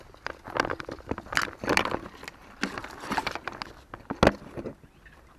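Dense brush and branches scraping, rustling and crackling against clothing and the camera as someone forces a way through thick scrub, with one sharp snap about three-quarters of the way through.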